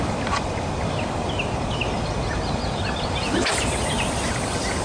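Feeder rod cast: a single sharp swish of the rod about three-quarters of the way through, followed by a high hiss of line running off the spinning reel as the feeder flies out. Small birds chirp faintly throughout.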